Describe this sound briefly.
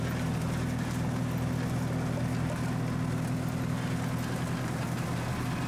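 Farm machine's diesel engine running steadily at low, even revs.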